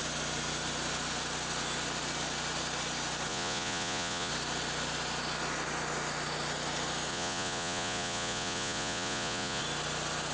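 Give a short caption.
Wood-Mizer LT40 hydraulic band sawmill running under load: its engine drones steadily while the band blade saws through a large pecan log, cutting a 2-inch slab.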